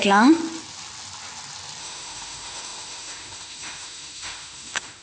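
Mixed vegetables sizzling in a pan: a steady, faint hiss, with one sharp knock about five seconds in.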